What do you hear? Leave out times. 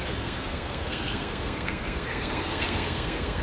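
Outdoor ambience: faint, scattered short bird chirps over a low steady rumble, with a thin, steady high-pitched tone.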